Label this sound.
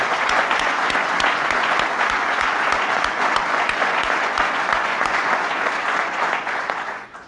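applause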